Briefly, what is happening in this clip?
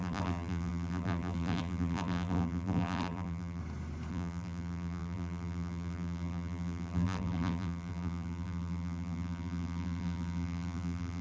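Tata Hitachi 220 excavator's diesel engine running steadily under working load. Several clusters of knocks and scrapes from the steel bucket digging into rocky soil break through it.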